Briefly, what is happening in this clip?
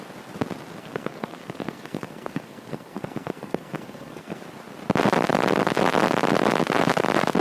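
Crackling noise on the microphone, likely from handling.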